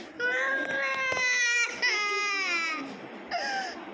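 A young girl crying in distress as blood is drawn from her arm with a syringe: two long wails, then a short cry near the end.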